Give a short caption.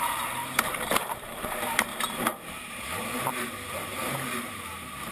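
Stockrod race car's engine running hard, heard from the onboard camera.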